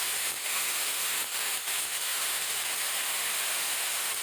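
Chopped onions, capsicum and tomatoes sizzling steadily as they fry in hot mustard oil in a steel kadai.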